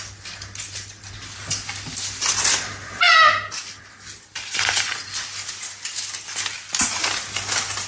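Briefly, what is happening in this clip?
Pet cockatoos playing on a rope-and-branch stand: scattered rustling, small clicks and chewing sounds.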